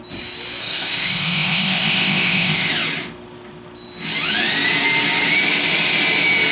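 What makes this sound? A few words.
drill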